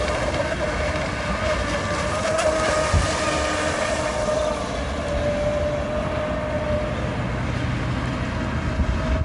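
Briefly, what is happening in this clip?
Water-cooled brushless electric motor of a radio-controlled speed boat, run on a 3S battery, whining steadily at speed over the hiss of its spray.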